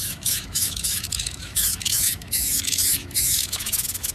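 Aerosol can of cream beige spray paint hissing in a series of short bursts as paint is sprayed onto a plastic console trim piece.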